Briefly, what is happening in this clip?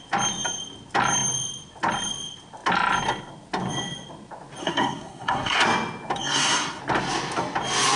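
Welger AP41 small square baler turned over by hand at the flywheel with the knotter tripped, its knotter, needle and plunger linkage squeaking and clicking metal on metal as it runs through a tie cycle.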